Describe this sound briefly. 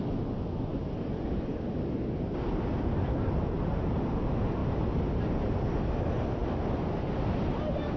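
Ocean surf washing in over a rocky reef ledge, steady throughout, with wind noise on the microphone.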